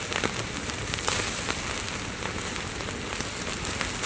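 Sausages sizzling over glowing campfire embers: a steady hiss with scattered small pops and crackles.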